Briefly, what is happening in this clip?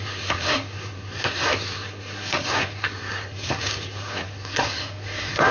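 Kitchen knife slicing raw beef steak into strips on a plastic chopping board: irregular short strokes and taps of the blade against the board.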